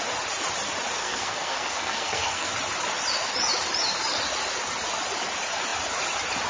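Steady sound of a river flowing, with a few short high chirps a little past the middle and a brief rustle near the end.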